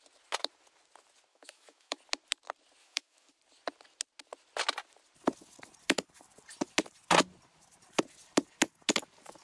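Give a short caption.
Sharp, irregular knocks and cracks of wood being worked by hand.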